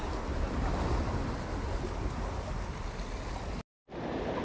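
Rough sea surf washing and breaking against a rock breakwater, with wind rumbling on the microphone. The sound cuts out briefly near the end.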